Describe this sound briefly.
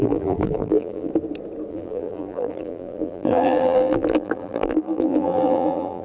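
Muffled water sound recorded underwater while swimming in a flooded cave, with gurgling and many sharp clicks and knocks.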